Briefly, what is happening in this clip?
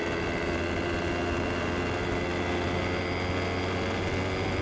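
Several small vintage two-stroke moped engines running as a group rides along, their pitch rising and falling with the throttle.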